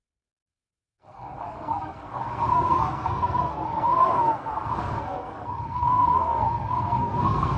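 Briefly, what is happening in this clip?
A chorus of howling canines, several long wavering howls overlapping.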